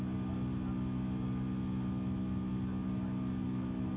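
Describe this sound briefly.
Cabin noise of a Boeing 757-200 climbing out after takeoff: the turbofan engines run steadily at climb power, a loud, even drone with a low multi-tone hum.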